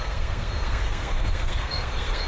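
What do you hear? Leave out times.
A diesel locomotive hauling carriages passing along a heritage railway line: engine running and wheels rolling on the rails, with clickety-clack.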